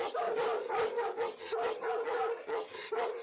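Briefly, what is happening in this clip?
Two Bhotiya (Gaddi) dogs barking aggressively at each other in a rapid, unbroken string of barks.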